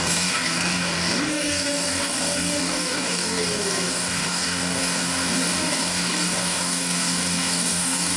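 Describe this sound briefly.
International 744 tractor's diesel engine at full throttle, pulling a tractor-pull sled with a steady, loud note.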